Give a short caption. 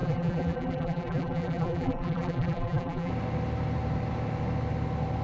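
Mercedes-Benz O 405 G articulated bus's six-cylinder diesel engine idling steadily, with a constant whine over the engine sound.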